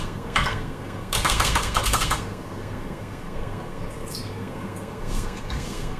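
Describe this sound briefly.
Typing on a computer keyboard.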